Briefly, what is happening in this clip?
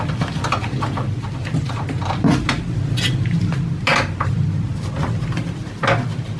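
Screws being worked out of the back of a steel PC case: scattered small metallic clicks and taps.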